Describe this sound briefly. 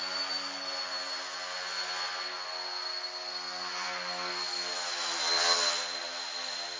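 Electric motor and propeller of a Breeze Pro FP3 indoor foam RC plane whining steadily at a high pitch, the pitch shifting slightly with throttle.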